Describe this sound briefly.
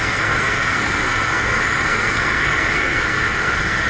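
Steady drone of a skydiving jump plane's engine and propeller, heard from inside the cabin.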